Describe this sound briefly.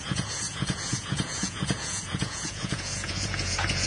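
Scratch-built single-cylinder slide-valve model steam engine running on compressed air, its exhaust puffing and its moving parts clicking in a fast, even rhythm.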